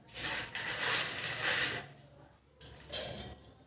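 Crisp dried beetroot flakes rustling and rattling as they are scooped by hand and dropped into a stainless-steel mixer-grinder jar, in a spell of about two seconds and a shorter one near the end.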